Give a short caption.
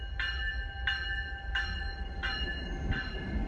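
Metra Electric bilevel electric multiple-unit train pulling in along the platform.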